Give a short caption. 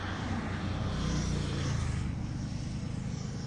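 Yamaha XJR1300 motorcycle with an Akrapovič silencer running at road speed.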